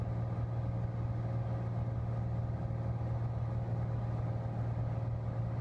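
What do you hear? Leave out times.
Small aircraft's engine droning steadily, heard inside the cabin in flight: a strong low hum with a steady higher tone above it.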